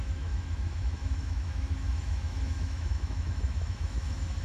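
A train running on the tracks close by: a steady, loud low rumble with a faint steady hum above it.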